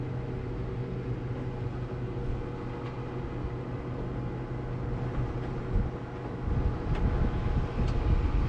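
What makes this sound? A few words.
cordless drill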